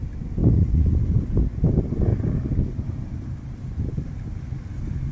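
Wind buffeting a phone microphone: an uneven low rumble in gusts, strongest for a couple of seconds near the start and then easing.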